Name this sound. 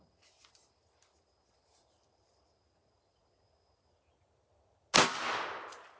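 rifle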